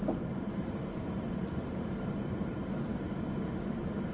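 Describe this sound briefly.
Steady engine and road drone heard inside a moving car's cabin.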